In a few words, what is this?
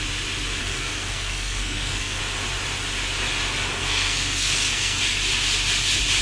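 background noise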